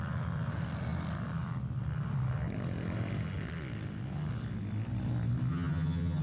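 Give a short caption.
Several pit bike engines racing at once, revving up and down as the bikes come through a dirt corner one after another, the nearest bike loudest as it passes.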